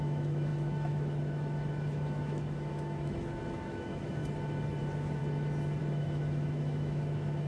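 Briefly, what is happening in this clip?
Steady cabin drone inside a Boeing 737-800 on the ground, a strong low hum with fainter higher tones, some of which pulse on and off.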